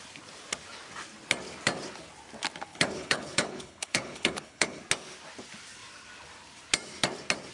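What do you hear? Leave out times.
Kitchen cleaver knocking on a wooden chopping board while ginger is cut.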